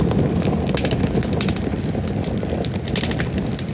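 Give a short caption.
Wood fire crackling and popping over a low rushing noise.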